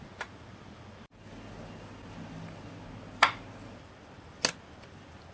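Three sharp wooden clicks as the parts of a hand-carved cypress-wood model car are handled, its tailgate and door knocking against the body; the middle click is the loudest. A faint steady hiss lies underneath.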